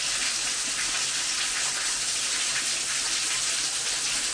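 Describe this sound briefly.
Steady rush of a small waterfall pouring and splashing onto rocks.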